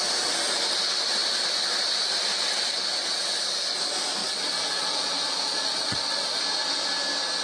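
Hot-air plastic welding gun running, its fan blowing a steady hiss through the nozzle while tacking polypropylene; it drops a little in level about two and a half seconds in.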